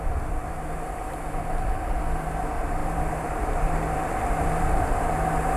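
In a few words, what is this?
wind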